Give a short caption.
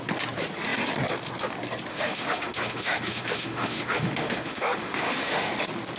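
Pit bull–mastiff mix dog panting as it plays at a pair of rollerblades.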